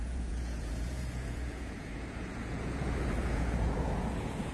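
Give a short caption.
Road traffic.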